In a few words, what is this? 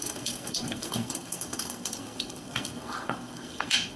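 cola bottle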